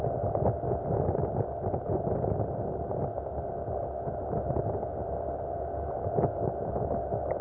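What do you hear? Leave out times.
Yamaha 40 hp two-stroke outboard motor running at a steady cruising speed, its pitch holding constant. Short splashes from the hull cutting through the water come through all along.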